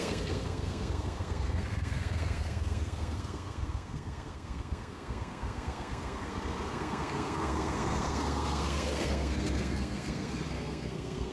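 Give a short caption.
Road traffic passing close by.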